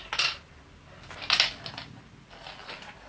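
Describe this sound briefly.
A ferret batting a plastic bottle cap across a wooden parquet floor: scattered irregular clicks and knocks of the cap and the ferret's claws on the wood, with a few louder scrapes.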